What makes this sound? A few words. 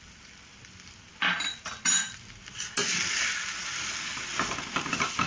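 frying pan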